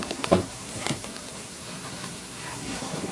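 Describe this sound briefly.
Purple construction paper being handled by hand as a box is pressed into shape.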